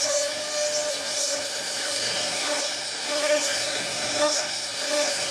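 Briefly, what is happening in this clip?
A CNC router spindle carves a relief pattern into a wooden door panel. It makes a steady whine over the continuous hiss of the bit cutting the wood.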